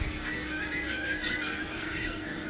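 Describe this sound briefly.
A flock of birds calling at once, many short overlapping calls throughout, over a steady low hum.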